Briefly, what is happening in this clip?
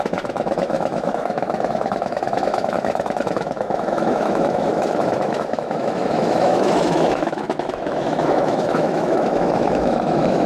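Skateboard wheels rolling over paving tiles: a steady, rough rolling noise with rapid clicks as the wheels cross the joints.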